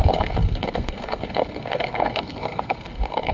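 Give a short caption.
Pahoehoe lava crust crackling and popping with irregular sharp clicks as the molten toe pushes and splits its cooling skin, over a low rumble.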